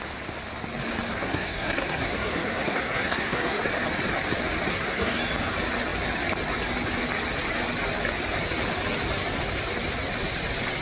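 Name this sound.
rain and river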